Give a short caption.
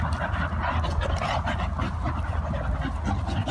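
A bull terrier and a Staffordshire bull terrier play-fighting, panting hard.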